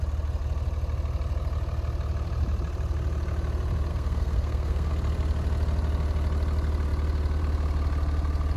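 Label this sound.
truck engine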